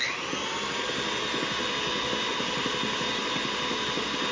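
Electric stand mixer switched on, its motor spinning up with a quickly rising whine and then running steadily as the beater mashes boiled potatoes with butter and milk.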